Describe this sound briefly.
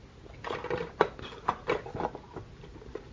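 Silicone spoon scraping and tapping cooked rice off the inner pot of a Dash mini rice cooker.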